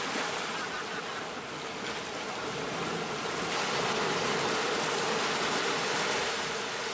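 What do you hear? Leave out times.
Ocean surf washing up a shallow beach.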